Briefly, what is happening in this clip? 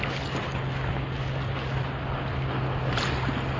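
A boat motor hums steadily at a low pitch, with a few small splashes of water against an inflatable dinghy's hull.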